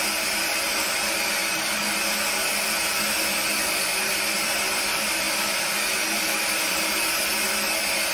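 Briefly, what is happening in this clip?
Fiber laser engraver marking the copper case of a Zippo lighter: a steady buzzing hiss with several fixed whining tones layered in it.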